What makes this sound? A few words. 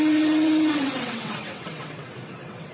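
mixer grinder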